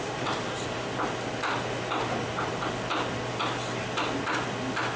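Chalk writing on a blackboard: a string of short, sharp taps at uneven spacing, about two a second, as each letter and dot is struck onto the board.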